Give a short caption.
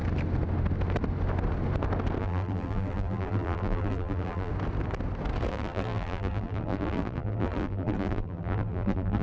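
Motorcycle engine running steadily while riding, under heavy wind buffeting on the microphone.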